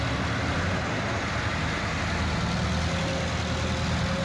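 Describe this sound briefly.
Diesel tractor engines, including a Massey Ferguson 385, running steadily and loudly as the tractors drag levelling blades through loose soil.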